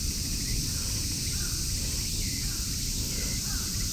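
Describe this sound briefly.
Outdoor summer ambience: a steady high insect drone, short bird chirps repeating through it, and a low rumble underneath.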